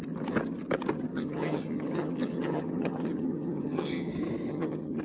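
Hard wheels of a ride-on police car rolling over a concrete sidewalk: a steady rumble with frequent clicks and knocks.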